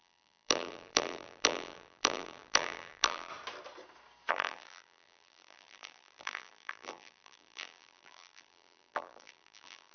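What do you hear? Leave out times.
A hammer driving the head of a tuning hammer against a lead weight set in a Zuckermann Z-Box harpsichord key, pounding the weight out.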